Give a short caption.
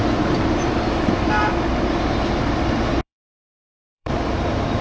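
Busy city traffic heard from inside a bus at a signal and pulling away: a steady engine and road noise that grows heavier as the bus moves off.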